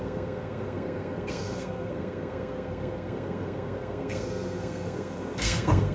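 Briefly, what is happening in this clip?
Stainless steel toilet in an M7 commuter railcar flushing: rinse water hisses through the bowl in spurts.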